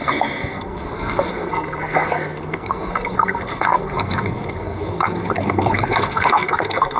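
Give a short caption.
Hands splashing and sloshing in shallow creek water while handling a metal chain fish stringer, with many small irregular splashes and sharp clicks.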